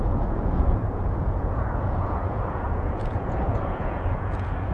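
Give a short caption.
Air Canada Boeing 787-9's Rolls-Royce Trent 1000 jet engines running as the airliner rolls down the runway after landing: a steady, dense rumble. Wind buffets the microphone, adding a heavy low rumble.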